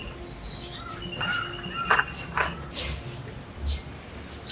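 Small birds chirping and calling in short high notes, with a few light knocks and rustles about halfway through.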